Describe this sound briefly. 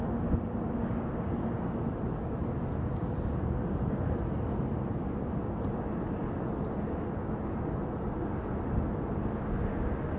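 Lockheed C-5 Galaxy's four General Electric TF39 turbofan engines at takeoff power, a steady low rumble with a faint steady hum in it.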